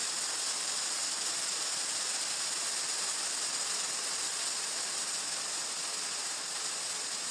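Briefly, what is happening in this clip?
Heavy rain mixed with hail pouring down steadily onto a lawn and a concrete patio, a dense, even hiss.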